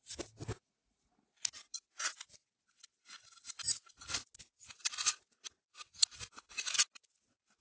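A small propeller and a threaded-rod drive shaft being handled and fitted together on a tabletop: irregular clicks, clinks and light scrapes, with a duller knock about half a second in.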